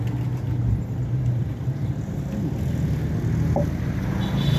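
A steady low engine hum, an engine idling, under faint street noise. One sharp click a little under four seconds in.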